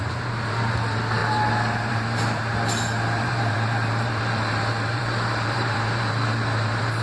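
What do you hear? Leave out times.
R160B Siemens subway car running through the tunnel: a steady rumble of wheels on rail over a constant low hum.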